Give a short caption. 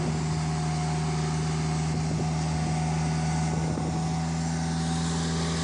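Nilfisk CR2250 ride-on sweeper-scrubber running steadily as it drives over concrete: a constant engine drone with a steady high whine above it.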